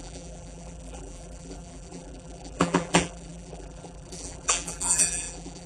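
A metal fork knocking against a metal cooking pan: three quick clinks about two and a half seconds in, then a clattering knock that rings on briefly, about four and a half seconds in.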